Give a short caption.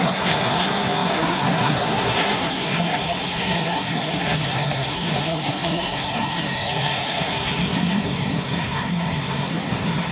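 FDM 3D printer running a print: stepper motors whir and whine in tones that change as the head moves.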